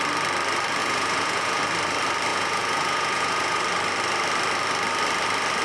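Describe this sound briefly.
Home-movie film projector running: a steady mechanical running noise with a constant high whine, unchanging throughout.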